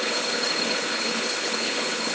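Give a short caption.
Metal lathe running while an insert tool takes a turning cut on a steel bar.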